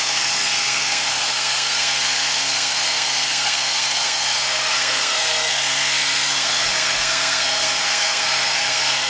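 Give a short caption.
Electric hand blender with a chopper bowl running, mincing chicken fillet and onion into a paste.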